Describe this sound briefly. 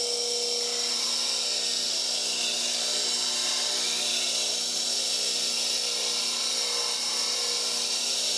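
Bench grinder running with a CBN wheel while a turning gouge's nose is ground against it: a steady motor hum under the constant hiss of steel being ground away to finish the tool's shape and edge.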